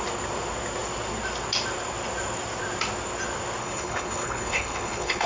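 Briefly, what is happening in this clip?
Metal clinks and scrapes in scattered bursts as a screwdriver pries the cooling fins off a microwave magnetron. A steady high-pitched whine runs underneath throughout.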